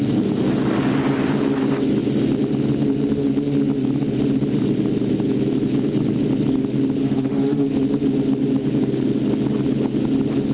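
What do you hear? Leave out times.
FPV quadcopter's electric motors and propellers buzzing loudly and steadily, picked up by the GoPro mounted on the craft.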